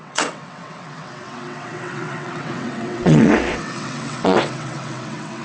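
A green CNC aluminium pivot clutch lever on a dirt bike's handlebar being worked by hand while it is pulled and pushed forward on its folding pivot. There is a sharp click less than half a second in, a louder dull thump a little past three seconds, and another sharp click at about four and a half seconds, over a faint steady hum.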